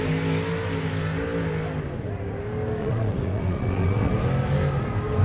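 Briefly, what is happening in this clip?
A mud truck's engine revving hard, its pitch rising and falling over and over, under the heavy load of dragging a broken-down pickup through the mud pit.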